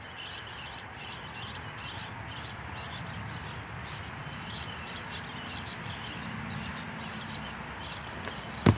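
One thud about eight and a half seconds in as a person lands a wall flip off an air-conditioner unit onto wet grass, over a steady high, flickering hiss.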